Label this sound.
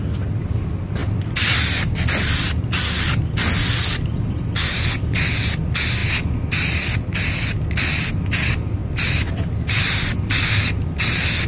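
spray can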